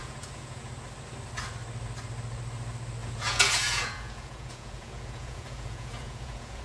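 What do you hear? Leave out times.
Sheet steel clinking and scraping against the welded pipes of a homemade bending stand as it is slid into the gap between them and bent by hand.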